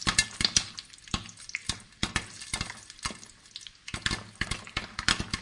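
Corn cobs roasting over a charcoal brazier while a woven hand fan is waved over the coals: a rapid, irregular run of sharp crackles and flaps, easing off briefly about one and a half and three and a half seconds in.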